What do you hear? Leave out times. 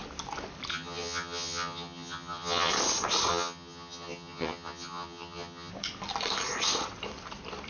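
Close-miked eating of corn on the cob and seafood in thick Padang sauce: repeated bites, crunching and chewing.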